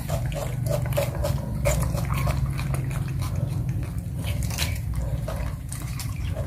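Baby macaques biting and chewing raw cucumber slices: a scatter of short, crisp crunching clicks over a steady low hum.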